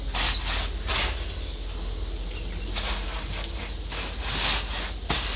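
Soft, rhythmic swishing as a gloved hand rubs wet blue wash onto a mud-plastered house wall, one stroke every half second to a second.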